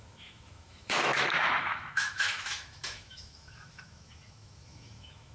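A single shot from a 7.62x39 AR-pattern pistol with a 7.5-inch Bear Creek Arsenal upper, a sharp crack about half a second in that rings out for about a second, followed by a few light clinks.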